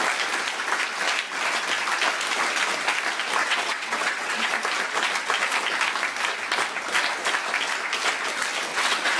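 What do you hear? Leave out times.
An opera audience clapping steadily in a standing ovation at the curtain call, a dense, unbroken sound of many hands.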